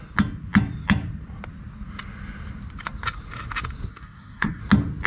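Hammer striking a screwdriver held against the tab washer on a truck's axle nut, to start bending the tab: a string of sharp metal taps. There are three firm blows early, lighter taps through the middle and a louder group of three near the end.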